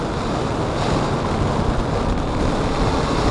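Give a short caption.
Mazda MX5's four-cylinder engine running hard at racing speed under a heavy roar of wind and road noise.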